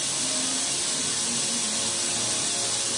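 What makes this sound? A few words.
hiss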